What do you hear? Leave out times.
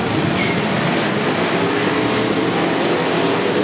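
Several demolition derby cars' engines revving hard, their pitch repeatedly rising and falling.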